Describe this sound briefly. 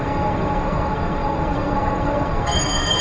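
Class 314 electric multiple unit running steadily, a continuous rumble with a steady hum and a few sharp clicks.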